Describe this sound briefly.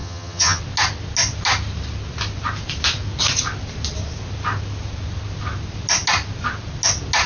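Small relay clicking on and off in quick pairs, switched by a photocell sensor as sheets of coloured paper are passed over it, in runs of clicks with pauses between.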